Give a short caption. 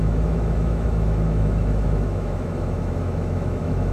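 Semi truck's diesel engine running under load as it climbs a gravel grade, heard from inside the cab as a steady low rumble.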